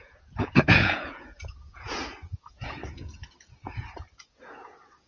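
A rock climber breathing hard while climbing: a run of breaths about one a second, with scattered short clicks and scuffs.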